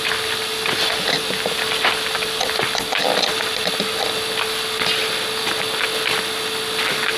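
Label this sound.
hum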